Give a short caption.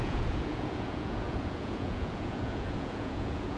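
Atlantic surf breaking and washing over a rocky black-sand shore, with wind buffeting the microphone as a low rumble.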